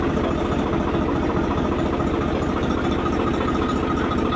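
Tractor diesel engine idling steadily with an even, rapid firing beat.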